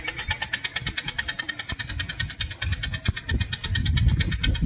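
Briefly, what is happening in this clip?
Miniature single-cylinder steam ploughing engine working up a hill in high gear, its exhaust beating in a rapid, even rhythm over a low rumble.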